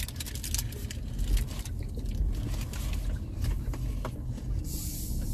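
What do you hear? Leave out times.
Car heard from inside the cabin while driving slowly, a steady low rumble of engine and tyres.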